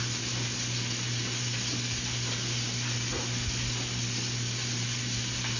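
Daing (brined fish) frying in olive oil in a nonstick pan: a steady sizzle, with a steady low hum underneath.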